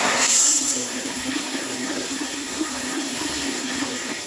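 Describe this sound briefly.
Acorn stainless steel toilet flushing.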